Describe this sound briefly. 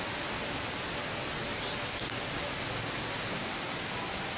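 Outdoor woodland ambience.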